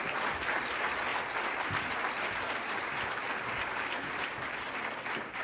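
Audience applauding, a steady dense clapping that tapers off near the end.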